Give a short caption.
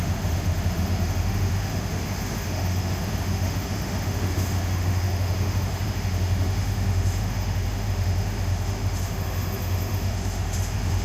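Korail Mugunghwa-ho passenger coaches pulling slowly away from the platform, a steady low rumble and hum of the moving train.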